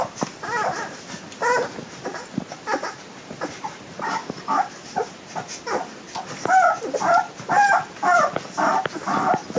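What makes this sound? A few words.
puppy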